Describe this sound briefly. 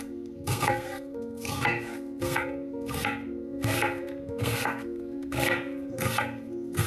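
Kitchen knife cutting through an onion onto a bamboo cutting board.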